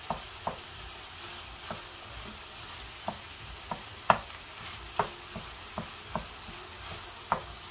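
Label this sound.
frying pan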